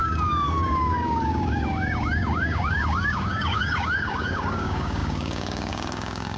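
Emergency vehicle sirens going by: a wail that slides down in pitch over the first couple of seconds, overlapped by a fast yelp cycling about four times a second that fades after about five seconds. Motorcycle engines rumble underneath.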